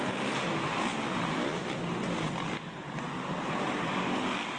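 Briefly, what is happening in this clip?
Dirt bike engines revving and running loudly and continuously, rising and falling as the bikes lap the track.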